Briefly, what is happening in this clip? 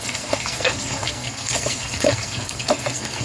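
Battered chicken pieces deep-frying in hot oil in a steel wok: a steady sizzle with scattered crackles and pops.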